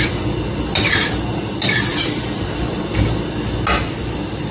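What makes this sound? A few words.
spatula on wok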